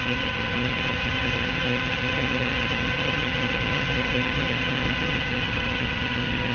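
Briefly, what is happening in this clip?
Small radio-controlled airplane's motor and propeller whining at a steady pitch, with wind rushing over the onboard camera's microphone.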